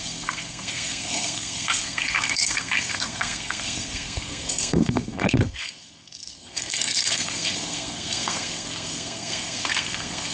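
Plastic toy building bricks clicking and clattering lightly as pieces are handled and pressed together, in scattered small clicks. About five seconds in comes a louder knock and handling noise, and the sound drops out for about a second.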